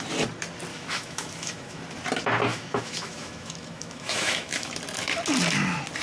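A stiff fiberglass mold being lifted and handled off its plug: scattered knocks and crinkling rustles from the cured laminate and its ragged glass-mat edges. One sharp knock comes about two seconds in.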